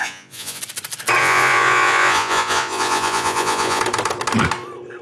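Fellow Ode Brew Grinder with SSP Multi Purpose burrs grinding coffee beans: rapid clicking starts about half a second in and turns into a loud, dense crackle over the motor's hum, stopping about four and a half seconds in.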